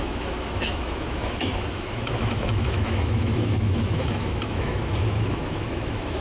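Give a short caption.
Keio 1000 series electric train running along the line, heard from inside at the front: a steady low rumble of the running gear with a few sharp clicks from the wheels.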